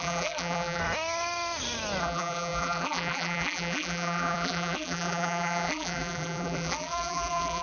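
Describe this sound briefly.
Small nitro engine of an RC stadium truck revving up in several long rising runs as it accelerates away, dropping back to a steady idle between runs.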